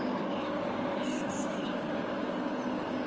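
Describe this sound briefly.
A Class 185 diesel multiple unit's engines run in a steady low drone as the train approaches.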